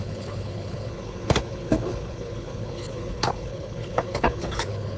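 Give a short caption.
A steady low hum runs under scattered sharp clicks and taps of kitchen utensils.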